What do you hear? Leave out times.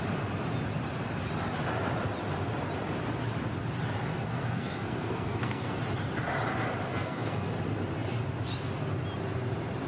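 Intermodal container freight train wagons rolling past at steady speed: an even rumble of steel wheels on rail. A few brief high squeaks sound over it now and then.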